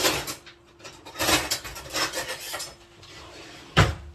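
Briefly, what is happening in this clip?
Kitchen clatter of dishes and utensils being handled: a run of knocks and rattles.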